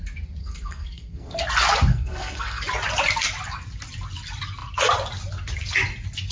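Water sloshing and splashing in the salt water of a flotation tank as someone shifts in it, in irregular bursts: a longer one about one and a half seconds in and short splashes about four and a half and five and a half seconds in.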